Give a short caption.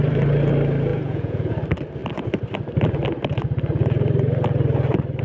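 Motorcycle engine running steadily while riding over a rough dirt-and-gravel track, with frequent clatter and knocks from the bike jolting over stones.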